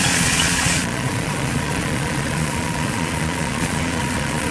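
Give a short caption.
Food sizzling in a frying pan.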